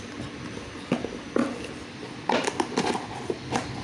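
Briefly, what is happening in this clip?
Plastic bag around a new baitcasting reel crinkling as the reel is unwrapped.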